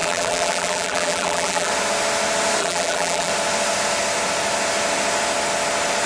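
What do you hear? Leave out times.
Automatic car wash machine running: a steady mechanical hum made of several constant tones over an even hiss, with no change in speed or pitch.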